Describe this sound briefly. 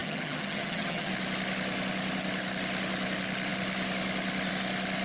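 Allison V-1710 V12 engine of an IL-2 Sturmovik, taken from a P-38, running steadily at idle on the ground with its propeller turning. A strong, even hum with no change in speed.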